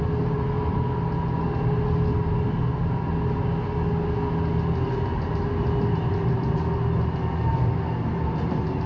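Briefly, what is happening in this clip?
Düwag MGT6D low-floor tram running, its traction drive giving a steady multi-tone whine that glides smoothly down in pitch as the tram brakes toward a stop.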